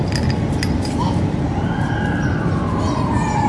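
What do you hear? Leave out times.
Street ambience: a steady low rumble of traffic with scattered light clicks.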